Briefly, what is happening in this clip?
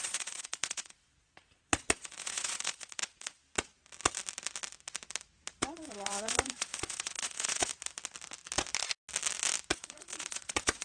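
Small handheld aerial firework, roman-candle type, firing a string of shots.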